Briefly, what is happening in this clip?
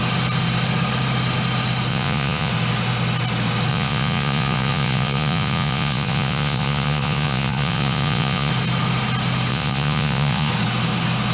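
1976 Ford LTD's V8 engine running steadily while it warms up, its electric cooling fans not yet switched on.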